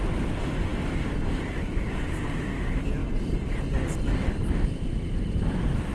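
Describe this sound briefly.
Wind rushing over the camera microphone as a tandem paraglider flies: a steady, loud, low-pitched buffeting.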